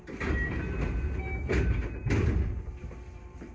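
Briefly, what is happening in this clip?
Inside the cab of a 221 series electric train at a station stop: two short door thuds.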